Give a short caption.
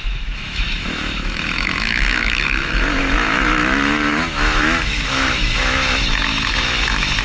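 Kawasaki KX250F four-stroke single-cylinder dirt bike engine, heard onboard, revving up and dropping off again and again as it is ridden through the course.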